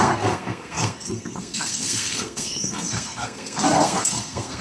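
A beagle and a terrier mix play fighting, vocalizing in short bursts, loudest around four seconds in and again near the end.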